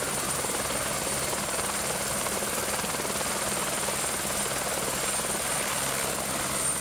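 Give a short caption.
Light turbine helicopter running on the ground with its main rotor turning: a steady high turbine whine over rushing rotor noise.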